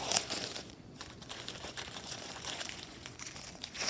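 Clear plastic wrap around a rolled diamond painting canvas crinkling as it is handled, in irregular rustles, the loudest about half a second in and another near the end.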